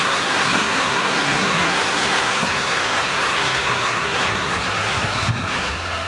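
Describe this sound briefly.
Heavy rain falling steadily in a thunderstorm.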